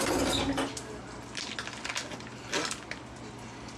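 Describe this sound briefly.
Cream cheese being unwrapped and handled at the counter.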